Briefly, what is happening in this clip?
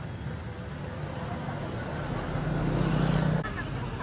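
Street noise of motorbike engines running at low speed close by, with a crowd's voices over them.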